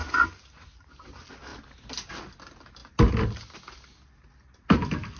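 Loose wooden boards and debris clattering, with three sharp knocks: one right at the start, one about three seconds in and one about five seconds in, and faint rustling of rubble between them.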